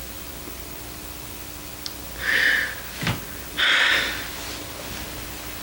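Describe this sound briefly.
A man breathing heavily and sighing several times, in distress, with a few soft knocks as he moves about the bed.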